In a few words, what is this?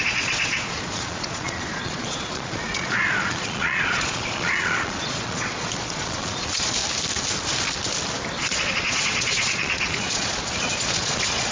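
animal calls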